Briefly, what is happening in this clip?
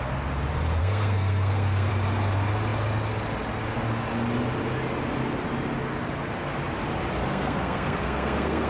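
Road traffic on a busy street.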